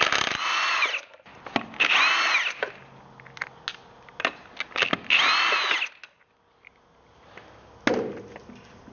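Impact wrench spinning lug nuts off a wheel in three runs of about a second each, its whine rising and then falling in pitch each time, with clicks between and two shorter, duller noises near the end.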